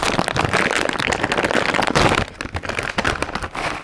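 A foil-lined Qtela tempeh chip bag being pulled open by hand: dense crinkling and rustling, with a loud pop as the seal gives way about two seconds in, then more crinkling as the bag is handled.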